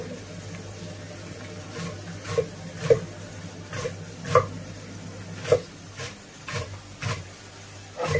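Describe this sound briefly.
Kitchen knife chopping green peppers on a wooden cutting board.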